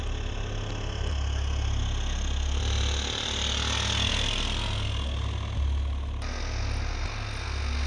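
Motorcycle engine running as the bike rides along the road, a steady low rumble. A rush of road and wind noise swells as the bike passes close, then cuts off abruptly about two-thirds of the way through.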